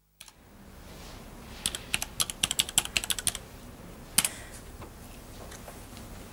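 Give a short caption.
Typing on a desktop computer keyboard.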